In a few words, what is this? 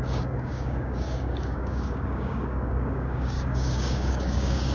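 pen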